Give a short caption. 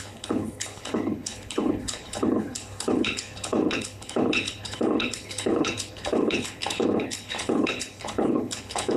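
Hand-worked hydraulic press or jack pressing a bushing in, clinking metallically with each pump stroke.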